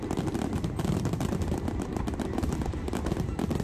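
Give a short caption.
Fireworks finale barrage: a dense, unbroken rattle of shell bursts and crackling reports, fired too fast to separate.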